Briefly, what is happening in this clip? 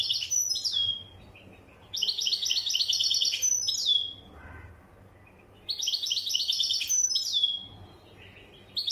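Caged European goldfinch singing in the Moroccan Marrakchi style. It starts with a few short, separate high notes.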